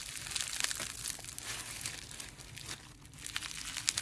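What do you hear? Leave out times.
Orange floam, slime packed with tiny foam beads, squeezed and pressed between the fingers, crackling and popping.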